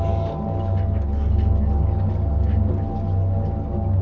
South End Ave, New York, NY, USA - Blue moon 2004
An on-site recording of the O+A installation Blue moon transforming the ambience around the small marina in real time with a resonance tube